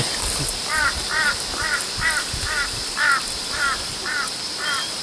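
A bird calling over and over, a short arched call repeated about twice a second, starting about half a second in and running on evenly.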